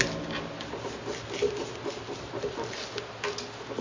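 Foam-tipped ink dauber dabbing ink onto cardstock over a craft mat: a run of light, irregular taps, with one sharper knock right at the start.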